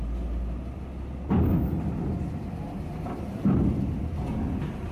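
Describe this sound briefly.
A heavy diesel cargo truck drives slowly off a ferry ramp onto steel deck grating, its engine rumbling low. Three heavy thuds come as its wheels cross the ramp plates.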